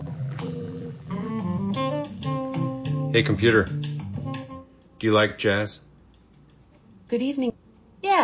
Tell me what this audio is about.
Speech > Solo speech
Alexa confused/Lying about instructions and liking Jazz, recorded on iPhone16